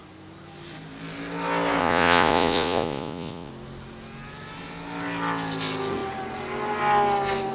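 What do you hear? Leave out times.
Grand-Am sports racing cars accelerating out of an infield corner one after another, their engines revving up through the gears with repeated upshifts.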